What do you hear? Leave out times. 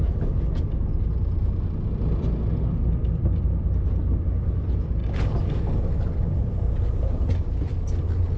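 Steady low rumble of a fishing boat's engine, mixed with wind and sea noise, with scattered short clicks.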